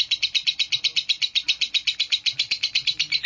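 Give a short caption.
Masked lovebird ngekek: one long, very fast chattering trill that runs on almost without pause.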